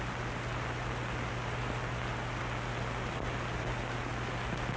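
Steady hiss with a low hum and a few faint crackles and clicks, the clearest about three and a half seconds in: the surface noise of an old film soundtrack.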